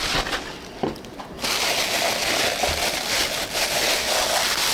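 Packaging crinkling and rustling as a ceramic mug is pulled from its cardboard box and unwrapped from its protective wrapping, with a sharp click about half a second in. The crinkling runs on steadily from about one and a half seconds in.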